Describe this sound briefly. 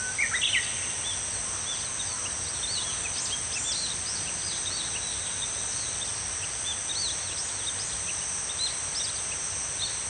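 Cicadas droning steadily in a high, even chorus.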